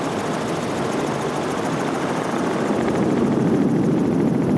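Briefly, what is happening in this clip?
Helicopter running steadily, heard from on board.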